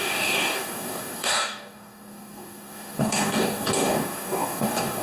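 Metal clicks and knocks of locking pliers gripping and turning a 5/16 carriage bolt in a snowblower's steel auger housing. There is one sharp click about one and a half seconds in, then a cluster of lighter clicks and knocks near the end.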